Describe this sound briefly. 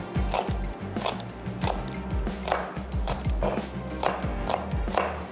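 Kitchen knife chopping spring onion whites on a chopping board.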